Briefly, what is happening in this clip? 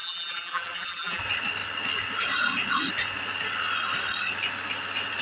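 Chisel cutting into wood spinning on a lathe.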